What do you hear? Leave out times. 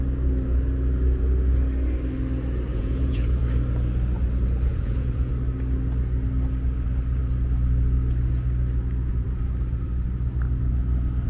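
A steady low mechanical hum, like a motor or engine running, with a faint outdoor background and a few faint ticks.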